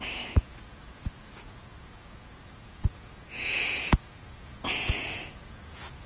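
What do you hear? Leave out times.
Scattered fingertip taps on an iPad touchscreen, about eight faint clicks, with a few short breathy puffs of breath between them.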